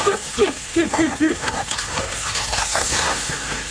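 Seafood and sauce sizzling hard in a large wok with a steady loud hiss, stirred and tossed with metal tongs and a spatula that click against the pan, while flames flare up from the burning cooking wine. About half a second in, a man lets out five short cries in quick succession.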